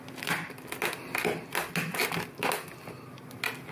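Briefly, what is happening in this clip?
Shell of a Balmain bug (slipper lobster) cracking and crunching as a cleaver splits it and fingers work the halves apart on a wooden board.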